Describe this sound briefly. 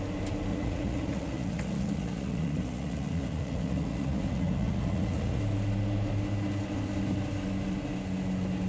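A car engine running at steady cruising speed, heard from inside the cabin with low road rumble.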